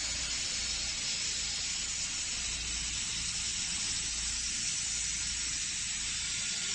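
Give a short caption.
Six-axis robot laser welding a sheet-metal part.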